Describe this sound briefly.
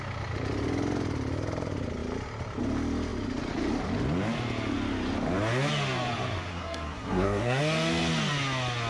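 Enduro dirt bike engine working hard over rough ground, revving up and dropping back again and again as the throttle is opened and shut.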